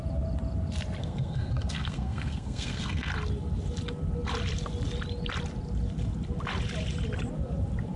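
Wind buffeting the microphone, a steady low rumble, with several short sharp noises scattered through it.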